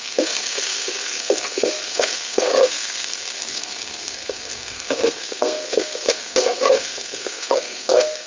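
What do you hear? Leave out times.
Sliced onions sizzling in hot oil in an aluminium kadai.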